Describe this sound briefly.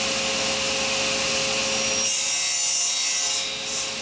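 Table saw running and cutting notches into a wooden gear blank held in an indexing jig.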